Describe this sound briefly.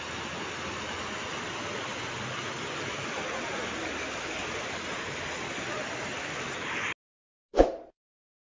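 Fountain jets splashing steadily into their pool, a continuous rush of falling water.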